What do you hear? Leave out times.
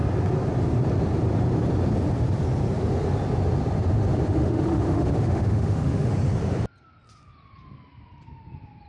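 1999 Pierce Dash fire engine's siren wailing loudly over traffic rumble.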